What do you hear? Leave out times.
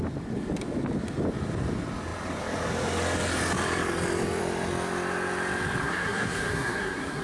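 Wind buffeting the microphone.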